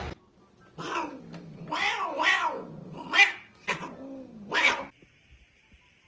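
Domestic cat yowling: a string of about five drawn-out calls, each rising and falling in pitch, over about four seconds, then a faint high hum.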